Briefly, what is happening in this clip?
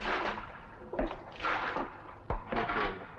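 Fire taking hold.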